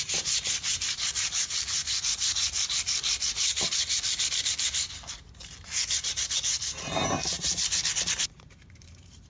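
Sandpaper (60-grit) dry-sanding a rusty steel stabilizer bar by hand in quick back-and-forth strokes, several a second, taking off rust and gritty high points to bare steel. The strokes pause briefly about five seconds in and stop about eight and a half seconds in.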